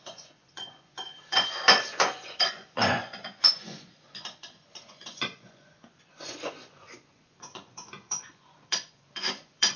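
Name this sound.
spoon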